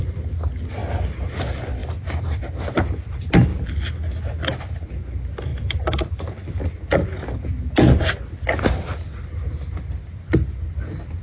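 Scattered clicks and knocks of hand work on parts around a diesel fuel filter in an engine bay, with a louder knock about three seconds in and the loudest about seven and a half seconds in.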